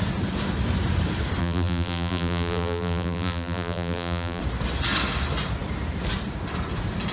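Freight train of centerbeam flatcars rolling past close by: a steady rumble of steel wheels on rail, with a few sharper clicks in the second half.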